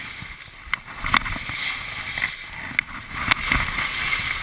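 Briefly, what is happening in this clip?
Skis sliding and scraping over packed snow, a steady hiss broken by a few sharp clicks.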